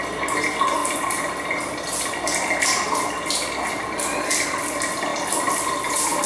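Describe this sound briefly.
Thin jet of water spraying steadily from a bathroom tap fitting onto tiled floor and wall, a continuous hiss with spattering, and a faint steady tone running under it.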